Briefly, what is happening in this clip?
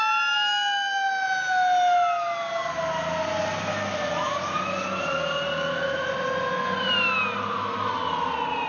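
Fire engine's sirens.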